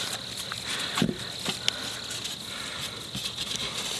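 Paracord being passed and pulled around the lashed sticks of a bushcraft pack frame: light rustling and small clicks, with a dull knock about a second in.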